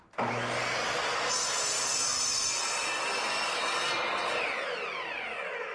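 Sliding compound miter saw starting up with a rising whine about half a second in and cutting through plywood. The blade then winds down with a falling whine from about four seconds in.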